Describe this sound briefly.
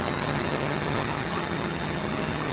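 New Taipei Circular Line metro train pulling out and running along a curved elevated track: a steady rumble of wheels on rail with a steady high-pitched wheel squeal from the curve.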